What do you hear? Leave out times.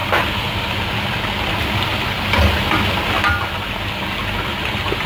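Chicken pieces sizzling steadily in hot oil in a frying pan, with a few sharp clinks of a spoon against the pan as pieces are lifted out.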